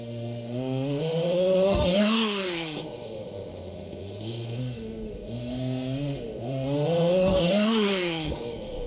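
Electric motor and drivetrain of a radio-controlled crawler truck, a red Axial SCX10 Jeep, whining as it is throttled up and back down twice. The pitch climbs to a peak about two seconds in and again about seven and a half seconds in, falling away after each.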